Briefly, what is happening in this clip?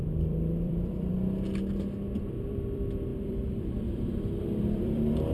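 BMW 135i's turbocharged N55 inline-six driving hard, heard from inside the cabin over steady tyre and road noise.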